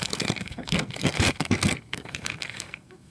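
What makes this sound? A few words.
chicken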